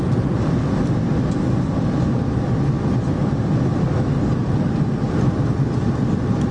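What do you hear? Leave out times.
Steady engine and airflow noise inside the passenger cabin of an Airbus A300B4-600 in flight, heard from a window seat over the wing.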